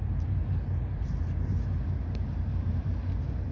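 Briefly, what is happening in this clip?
Steady low rumble of a Great Lakes freighter's engines as the ship moves slowly through the harbour.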